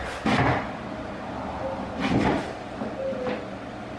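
A few short knocks and thumps: a sharp one about half a second in, a couple more around the middle, and a fainter one later.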